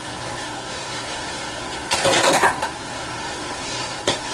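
Short burst of knocking and rustling from objects being handled, about two seconds in, over a steady low room hum; a single sharp click near the end.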